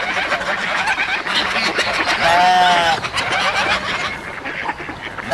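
A chorus of animal calls: many short overlapping chirps and squawks, with a louder drawn-out call about two seconds in and another starting near the end.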